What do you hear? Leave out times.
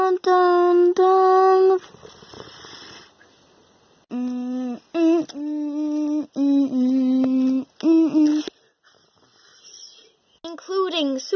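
A child singing a dramatic "dun dun dun" tune in groups of short, held notes, several bursts of three or four notes with pauses between.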